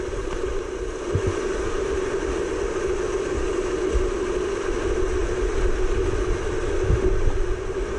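Whitewater rapids on a creek in high flow, rushing steadily and loudly close to a kayak, with a few low thuds a second or so in and again near the end.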